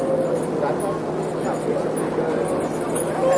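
Emergency vehicle siren wailing: one long rise and slow fall in pitch over about a second and a half, and a shorter swell near the end.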